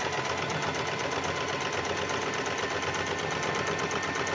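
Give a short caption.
Electric domestic sewing machine running steadily at speed, stitching a seam, with rapid even needle strokes over a steady motor whine.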